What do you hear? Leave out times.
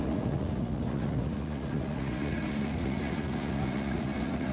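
Outboard motor of a small aluminium motorboat running steadily at cruising speed, with the rush of wind and water against the hull.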